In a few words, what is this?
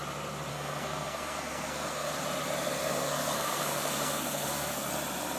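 tractor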